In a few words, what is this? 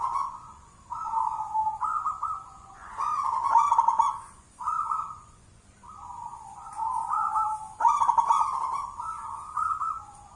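zebra dove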